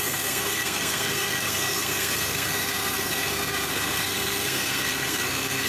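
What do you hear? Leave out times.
Bandsaw with a narrow blade running steadily while it cuts a curved line through a small ash log: an even motor and blade hum with the hiss of the blade in the wood.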